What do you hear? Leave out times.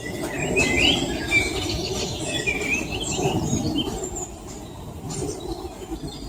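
Several songbirds chirping and singing in woodland, short calls and warbled phrases overlapping throughout.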